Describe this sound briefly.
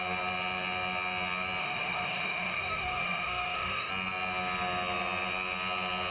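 Tricopter's electric motors and propellers whining steadily in flight, heard from the onboard camera, the pitch shifting slightly as the throttle changes.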